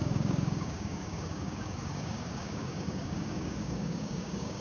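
Steady outdoor background noise: an even hiss over a low rumble that swells for about the first second, with no clear animal calls.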